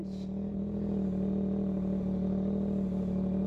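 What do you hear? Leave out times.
Motorcycle engine running at a steady pitch, a constant even drone that neither revs up nor dies down.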